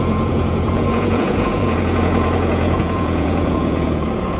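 Minibus engine idling steadily close by, an even low drone.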